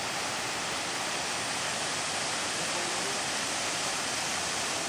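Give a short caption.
Rushing water of river rapids pouring between boulders.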